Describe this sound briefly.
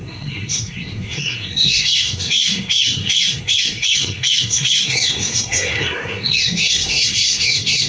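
Indian ringneck parakeet calling with shrill, high-pitched squawks.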